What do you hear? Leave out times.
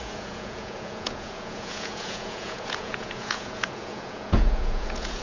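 Paper stencil, stuck down with spray adhesive, being peeled off a sheet of OSB, crackling and rustling as it lifts.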